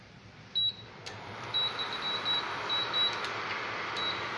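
Hot frying oil sizzling in a steel pan: a steady hiss that swells about a second in, with a few sharp clicks and a faint high tone that comes and goes.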